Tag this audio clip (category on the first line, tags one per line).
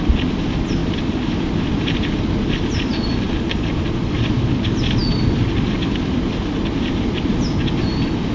Soundscapes > Nature
nature
modified-soundscape
raspberry-pi
artistic-intervention
field-recording
alice-holt-forest
natural-soundscape
Dendrophone
soundscape
phenological-recording
data-to-sound
weather-data
sound-installation